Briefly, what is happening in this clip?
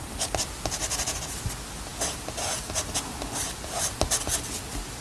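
Watercolour pencil scratching faintly on journal paper in quick, short back-and-forth colouring strokes.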